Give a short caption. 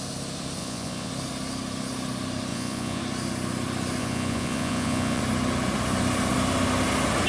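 Scania R580's 16-litre V8 diesel running under load as the truck approaches with a heavy excavator bucket on its trailer, its steady engine note growing louder.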